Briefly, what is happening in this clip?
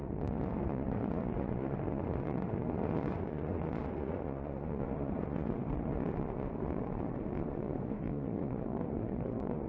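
Submarine-launched ballistic missile's solid-fuel rocket motor firing in flight.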